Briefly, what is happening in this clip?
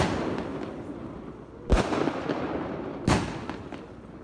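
Aerial fireworks going off.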